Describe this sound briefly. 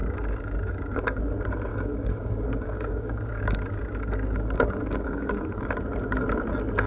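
A bicycle being ridden: a steady whir from the tyres and drivetrain with a low rumble, and frequent small rattles and clicks as it goes over the path.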